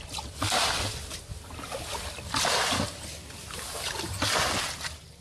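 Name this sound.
water splashing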